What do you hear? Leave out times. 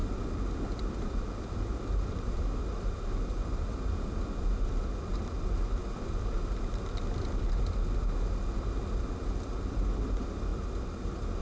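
Steady low rumble of a car driving on a snow-covered road, heard from inside the cabin through a dashcam, with a faint constant high whine over it.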